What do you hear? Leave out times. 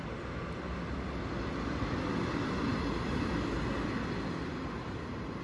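Red diesel locomotive passing close by at a station.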